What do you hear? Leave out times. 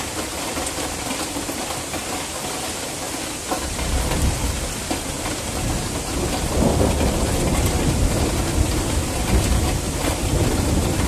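Steady hiss of rain in a night thunderstorm.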